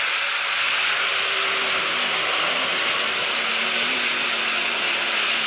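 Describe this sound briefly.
Heavy rain falling steadily, an even hiss picked up by the eagle nest camera's microphone.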